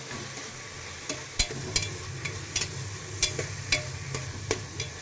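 A metal spatula stirs potatoes, peas and ground spices frying in oil in a pressure cooker, knocking and scraping against the pot in irregular sharp clicks, one or two a second. A steady sizzle runs underneath as the masala is fried on a high flame.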